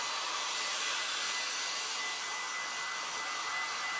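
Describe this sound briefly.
Handheld hair dryer running steadily to dry wet water-based paint: a rush of blown air with a steady high whine from its motor.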